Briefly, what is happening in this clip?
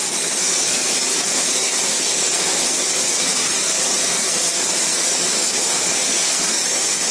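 Two-colour Aurelia Elite sheet-fed offset printing press running: a steady, even mechanical noise with a strong high hiss and faint steady tones.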